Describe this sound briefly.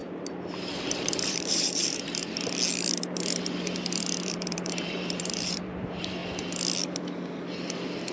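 Steady wash of river water along a rocky bank under a constant low hum.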